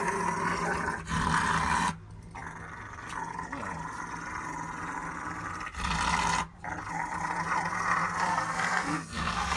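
Rottweiler making long, rough growl-howls with its head thrown back, in three drawn-out stretches, with short breaks and stopping shortly before the end.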